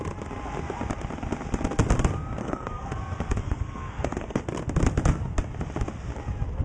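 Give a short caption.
Fireworks display: a rapid, irregular run of booms and crackling bursts over a continuous low rumble, with people's voices heard in between.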